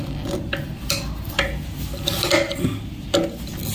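A screwdriver clicking and ticking against the screws and metal of a sewing machine's shuttle race while the screws holding the shuttle are loosened: about half a dozen short, sharp clicks at uneven intervals.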